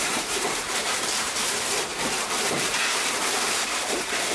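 Latex modelling balloons rubbing and squeaking against each other and the hands as the balloon elephant's twisted ears are shaped: a continuous scratchy rustle with a few faint short squeaks.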